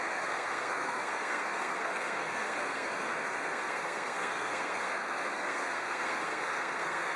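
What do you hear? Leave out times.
Audience applauding, a dense, steady clapping without a break.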